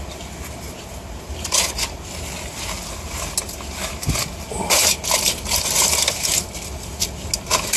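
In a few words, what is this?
foil wrapper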